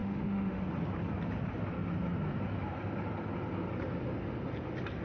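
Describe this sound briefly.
City street traffic.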